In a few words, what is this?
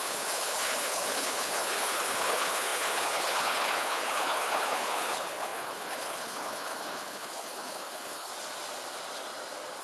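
steam locomotive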